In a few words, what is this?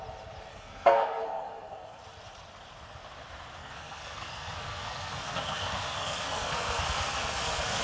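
steam locomotive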